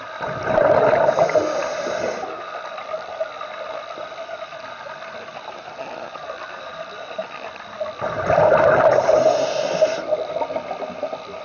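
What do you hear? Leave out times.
Underwater scuba breathing through a regulator.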